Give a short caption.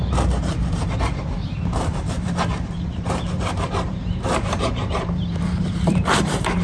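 Knife sawing through crusty bolillo bread rolls on a wooden cutting board, a run of repeated back-and-forth strokes through the crust.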